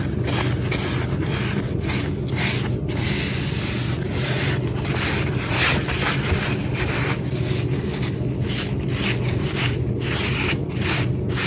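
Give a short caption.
Paper towel rubbing briskly back and forth over cast iron stove grates, working stove polish over the metal in quick repeated strokes, over a steady low hum.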